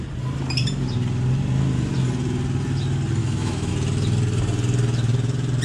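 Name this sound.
engine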